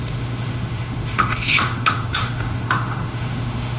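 A handful of light metal-on-metal clicks and taps, about five in a second and a half near the middle, some ringing briefly, as a small steel rod is worked into the brass fitting on top of a TG611 steam-turbine governor. A faint steady hum lies underneath.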